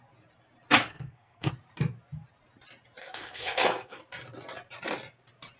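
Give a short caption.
Trading cards being handled: a few sharp taps as cards are set down on a glass counter.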